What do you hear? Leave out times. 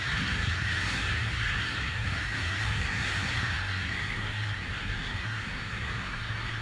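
ATV engine running steadily as the quad rides along a trail.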